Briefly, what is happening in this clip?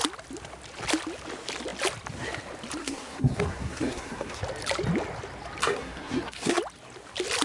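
SUM microprocessor electrofisher running its pulsed high-voltage output, ticking with each pulse.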